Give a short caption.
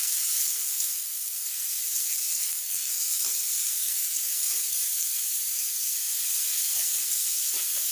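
Julienned raw potatoes sizzling in hot oil in a metal kadai, just added to the fried onion, garlic and chilli, with a metal spatula scraping and knocking against the pan as they are stirred.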